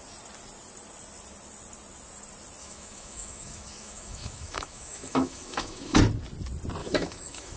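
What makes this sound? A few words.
car door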